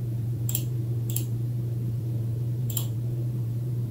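Three computer mouse clicks, two about half a second apart and a third over a second and a half later, over a steady low hum.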